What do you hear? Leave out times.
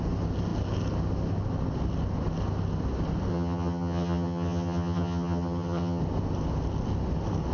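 2002 Formula 292 Fastech powerboat running at speed: a steady low engine drone under heavy wind buffeting the microphone and water rushing past the hull.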